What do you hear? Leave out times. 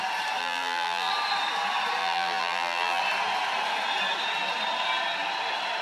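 Large open-air concert crowd between songs: many voices talking and calling out at once, with scattered cheers.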